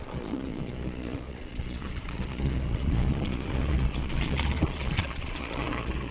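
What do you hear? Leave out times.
Mountain bike riding down a dirt singletrack: wind buffeting the microphone as a steady low rumble, tyre noise on the dirt, and the bike rattling over bumps with frequent clicks and knocks.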